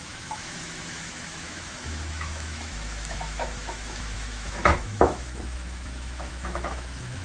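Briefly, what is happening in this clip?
Chopped onions, garlic, ginger and chili sizzling as they sauté in a saucepan.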